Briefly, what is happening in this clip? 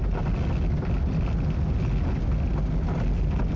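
Allegro 2000 ultralight aircraft's engine and propeller running, heard loud and steady from inside the cockpit with heavy low rumble and wind buffeting on the microphone, on landing at a grass strip.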